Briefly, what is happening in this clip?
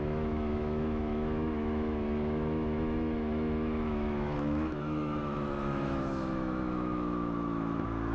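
Motorcycle engine pulling away.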